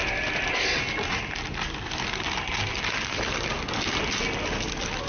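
Dry flour being poured from a bag onto a feed mix, with the bag rustling and crackling. A louder burst of rustling comes about half a second in, and there are a few sharp clicks.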